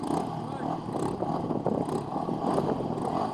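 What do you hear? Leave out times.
Two single-cylinder sport motorcycles, a Yamaha R15 V3 and a Bajaj Pulsar 220, revving their engines in repeated rising and falling blips at a drag-race start, in several cut-together takes.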